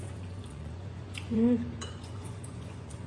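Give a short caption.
Close mouth sounds of someone eating crab by hand: a string of short wet smacks and sucks on the shell and fingers.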